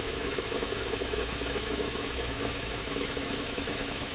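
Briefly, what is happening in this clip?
Water running from a kitchen tap into a stainless steel saucepan: a steady splashing rush whose pitch changes as the pot gets more full.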